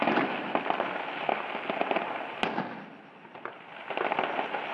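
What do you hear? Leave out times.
Aerial fireworks shells bursting in a rapid, continuous string of bangs and crackling, easing briefly a few times.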